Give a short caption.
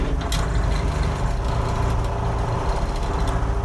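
1980 Case 580D backhoe's engine running steadily under way, heard from the operator's seat, with a few short sharp knocks from the machine.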